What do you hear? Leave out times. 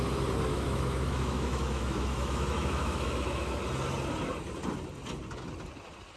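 Heavy diesel engine running steadily at idle with a deep low hum.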